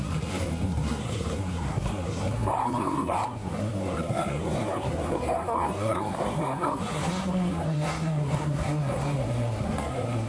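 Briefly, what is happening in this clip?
Several banger racing cars' engines running and revving together as they race round the track, a dense steady drone whose pitch rises and falls.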